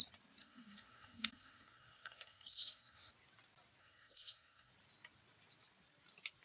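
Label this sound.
parrot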